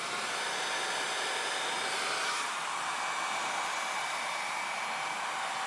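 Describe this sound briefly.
Small portable hair dryer running steadily, blowing air on a telescope's corrector plate to clear dew; a steady rush of air with a motor whine.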